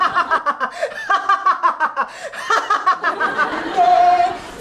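A man laughing loudly, a rapid 'hahahaha' run of about four to five bursts a second for roughly three seconds. Around three and a half seconds in there is a short held vocal note.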